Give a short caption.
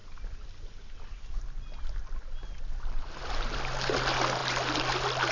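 Wind rumbling on the microphone.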